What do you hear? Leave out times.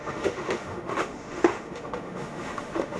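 Cardboard box being opened and handled: the flaps and packaging scrape and rustle, with scattered small knocks.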